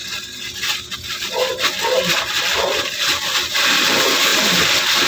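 Clear plastic bag crinkling and rustling as hands pull it open over clams sitting in water, with some water sloshing. The noise grows louder about three seconds in.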